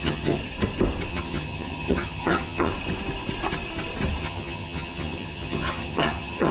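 Chef's knife chopping flat-leaf parsley on a plastic cutting board: irregular knocks of the blade striking the board, some much louder than others, over a steady background hiss.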